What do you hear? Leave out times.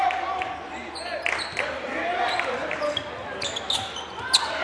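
Live basketball game sound in a gymnasium: a basketball bouncing on the hardwood floor with sharp knocks, under continuous crowd chatter and shouts from players and spectators.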